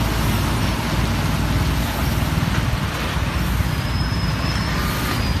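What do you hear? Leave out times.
Road traffic: heavy diesel trucks and motorbikes driving past.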